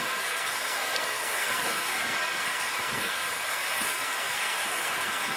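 Steady outdoor background hiss with no distinct event standing out, the kind of even open-air noise made by distant traffic or wind on the microphone.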